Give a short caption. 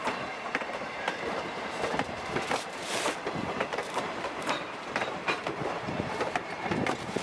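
Wooden-bodied passenger coaches of a heritage train rolling slowly past at close range: a steady rumble of the wheels on the rails, with frequent clacks as the wheels cross rail joints.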